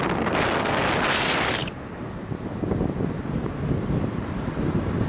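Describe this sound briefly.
Wind rushing over the microphone of a camera mounted on the outside of a moving car, loud and steady.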